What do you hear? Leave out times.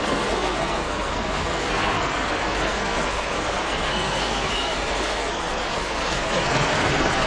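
Ocean surf washing onto a beach.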